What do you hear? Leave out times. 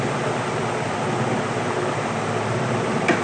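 Steady rushing of aquarium water, as from a filter return splashing into the tank.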